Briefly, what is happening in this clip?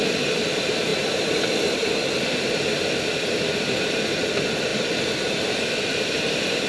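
Steady rush of airflow over an HpH 304S Shark glider's canopy, heard inside the cockpit.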